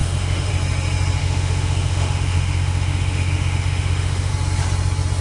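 Truck's diesel engine running at a steady speed, driving the hydraulic pump of a TKA 12.700C knuckle-boom crane as it works under radio control: a constant low hum with a faint steady higher tone above it.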